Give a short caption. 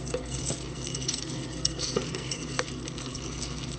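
Dry rolled oats poured from a plastic measuring cup into a glass mason jar: faint, scattered pattering of flakes with small clinks against the glass.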